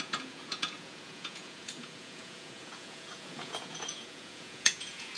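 Scattered sharp metal clinks and ticks of a wrench against the rotolock nuts and fittings of a Trane Climatuff compressor as they are worked loose by hand, with a louder clink about four and a half seconds in.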